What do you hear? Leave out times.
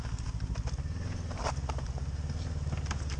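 Ski-Doo snowmobile engine running at low speed as the sled creeps forward, its note shifting a few times as the throttle is eased on and off. Scattered short clicks sound over it.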